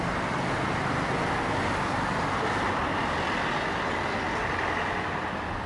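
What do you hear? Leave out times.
Road traffic on a city street.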